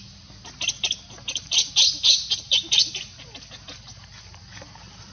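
Baby macaque squealing: a quick series of short high-pitched cries from about half a second in to about two and a half seconds in, then stopping.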